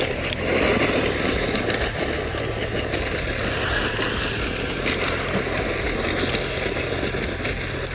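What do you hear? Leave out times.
HSP XSTR Pro 1/10 scale brushless electric RC buggy running across loose gravel, its motor and tyres making a steady noise of churning stones.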